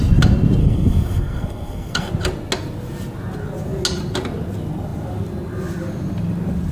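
Steel ring spanner on a TVS Ntorq's engine oil drain bolt as the bolt is tightened, giving sharp metallic clicks in small clusters in the first half, over a low rumble.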